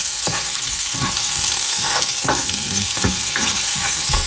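Ginger and garlic sizzling in hot oil in a cast-iron skillet, with a steady hiss and irregular scrapes and taps of the spatula against the pan as they are stirred.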